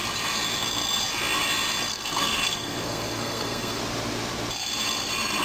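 ATD 8-inch bench grinder grinding a hand-held piece of steel in two passes: a harsh, hissing grind for nearly three seconds, a pause of about two seconds with only the wheel's steady motor hum, then a second grind to the end.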